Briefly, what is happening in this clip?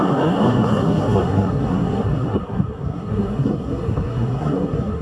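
NJ Transit bi-level Multilevel coach train, cab car first, pulling into the platform and rolling past close by, with a dense rumble of wheels on rail.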